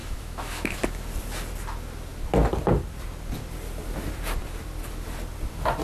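Scattered knocks and clicks of a barber's tools being picked up and set down on a wooden counter. The loudest are two knocks close together about two seconds in, with another near the end.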